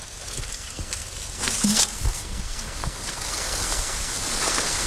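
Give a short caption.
Water poured from a plastic bucket into the hollowed-out centre of a cut banana pseudostem stump, a steady splashing pour with a few light knocks as the cavity fills.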